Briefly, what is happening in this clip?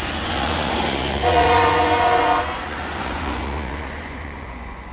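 TasRail TR class diesel locomotive TR02, running light with 2050-class locomotive 2053, passes with a low engine rumble that builds, peaks and fades away.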